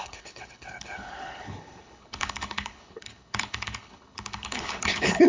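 Computer keyboard typing in short bursts of keystrokes, mostly in the second half.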